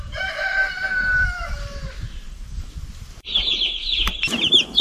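A rooster crows once, one long call of about two seconds. After an abrupt cut, a brood of baby chicks peeps, many high chirps a second overlapping without pause.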